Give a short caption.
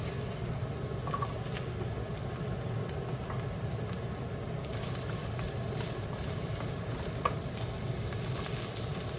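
Food sizzling in an iron frying pan, stirred with a wooden spatula, with a few light taps.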